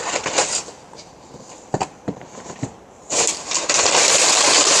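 Brown packing paper being pulled out of a cardboard box and crumpled by hand, rustling and crinkling. It goes almost quiet for a couple of seconds with a few light knocks, then the crinkling starts again, louder, a little over three seconds in.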